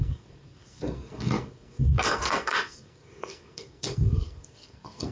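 Handling sounds of plastic gears, a metal rod and wooden pieces being fitted on a wooden base: a handful of short knocks, clicks and scrapes, the loudest a little over one and a half seconds in.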